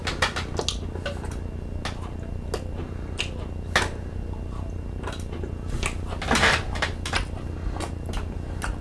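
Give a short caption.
A person chewing and crunching cookies close to the microphone, faint, with scattered crisp clicks and a few louder spells of crunching.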